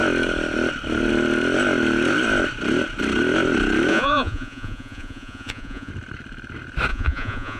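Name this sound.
dirt bike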